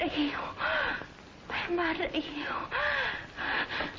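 An old woman gasping hard for breath, about two strained gasps a second, with short moaning cries between them.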